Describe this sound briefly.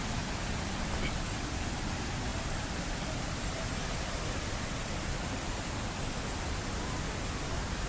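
Steady rushing noise of a waterfall.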